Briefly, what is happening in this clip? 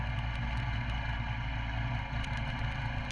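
Coleman CT200U mini bike's 196cc single-cylinder engine running at a steady speed under way.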